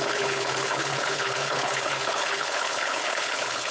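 Hot cooking oil sizzling and crackling steadily as chicken fries, with a low steady hum that stops about two-thirds of the way through.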